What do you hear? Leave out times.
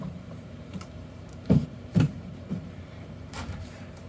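Irregular soft knocks and taps, about a dozen, some in quick pairs.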